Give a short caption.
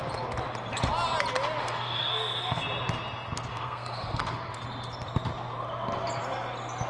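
Volleyball game ambience: several people talking at once, with short high squeaks of sneakers on the court and scattered knocks of balls, over a steady low hum.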